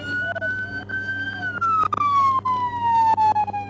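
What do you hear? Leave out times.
Police car siren in a slow wail: the tone jumps up sharply, rises a little more.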